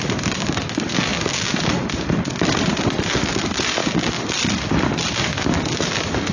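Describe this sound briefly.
Many fireworks and firecrackers going off at once: a dense, unbroken barrage of bangs, pops and crackles.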